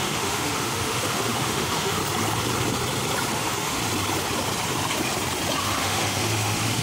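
Swollen, muddy floodwater flowing fast along a stream channel: a steady, even rush of water.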